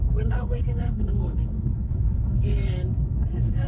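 Steady low road and engine rumble inside a moving car's cabin, under a woman talking.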